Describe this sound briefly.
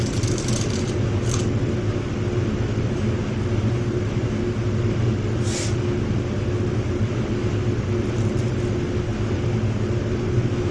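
Spray booth ventilation running with a steady hum.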